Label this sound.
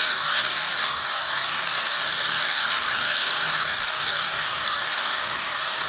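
race car engine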